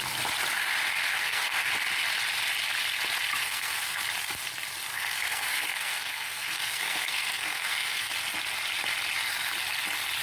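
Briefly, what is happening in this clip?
Rohu fish steaks shallow-frying in hot oil in a nonstick pan, a steady sizzle with occasional light clicks of a fork and spatula as the pieces are turned.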